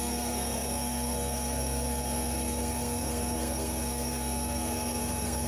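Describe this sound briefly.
Clarke CNC milling machine running.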